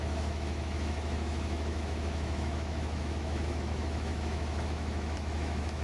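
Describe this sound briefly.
Large band sawmill running with a steady, loud low hum and a constant whine as its blade cuts lengthwise through a big log.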